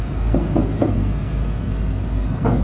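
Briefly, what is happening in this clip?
Hitachi Zaxis 130 amphibious excavator's diesel engine running steadily as its boom and bucket move.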